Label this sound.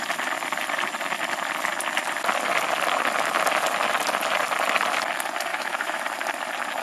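boiling pot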